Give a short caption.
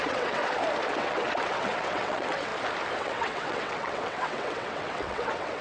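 Sprint racing kayak (K1) paddles stroking hard, their blades splashing in and out of the water over a steady wash of water, with scattered small splashes.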